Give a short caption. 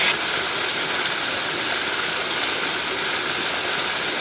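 Steady loud rush of a thick jet of pumped well water pouring from an outlet pipe and splashing into a water channel.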